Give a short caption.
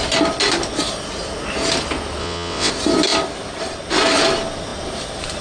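Paper towel wiping oil around a preheating cast-iron skillet on a gas stove, rubbing across the pan, with several light metal clinks as the pan moves on the grate.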